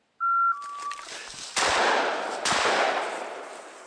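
Two shotgun shots about a second apart, each ringing out and fading through the woods, fired at a flushing woodcock that the hunter misses. They are preceded by a short loud two-note beep that steps down in pitch and a rushing noise.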